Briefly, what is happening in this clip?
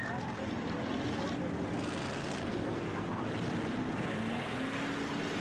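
A field of dirt-track cruiser-class race cars running laps together, their engines loud and continuous, with pitch rising and falling as the cars accelerate and pass.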